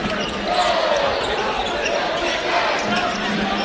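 Basketball arena game sound: a steady crowd murmur with scattered voices, and a ball dribbling on the hardwood court.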